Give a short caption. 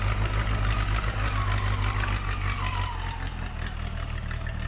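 Case 580C backhoe loader's engine running under load as the front bucket shoves a tree stump over.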